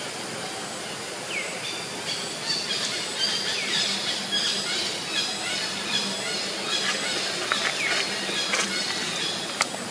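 Outdoor ambience: a steady hiss with birds chirping high, busiest through the middle, and a short downward-sliding whistled call every couple of seconds.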